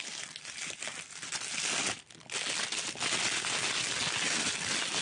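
Thin clear plastic bag crinkling and rustling as it is unwrapped from a plastic sipper bottle, soft at first and louder from about one and a half seconds in.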